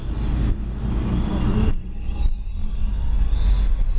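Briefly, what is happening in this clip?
Car driving, heard from inside the cabin: a steady low rumble of engine and tyre noise.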